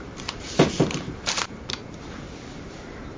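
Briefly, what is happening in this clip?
Kitchen knife blades clicking and tapping against a cutting board as they cut through a chilled sheet of ganache, with brief scrapes of the blade and rustling of parchment paper.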